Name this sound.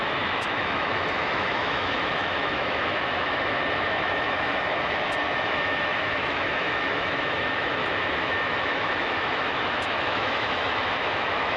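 jet engine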